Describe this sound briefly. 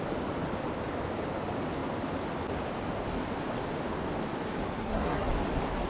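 Steady rush of creek water flowing over its currents and eddies.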